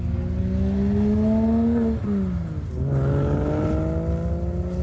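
Car engine accelerating hard: the pitch climbs for about two seconds, drops on an upshift, then climbs again in the next gear.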